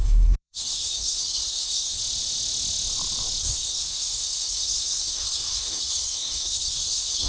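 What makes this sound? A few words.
insects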